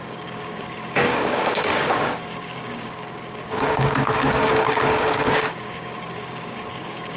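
Typing on a laptop keyboard: two short bursts of quick keystroke clicks, one about half a second in and a longer one around three and a half seconds in.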